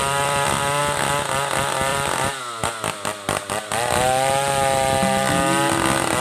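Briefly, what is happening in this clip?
Stihl 070 two-stroke chainsaw cutting into a large log, its engine pitch rising and falling again and again as it works in the cut.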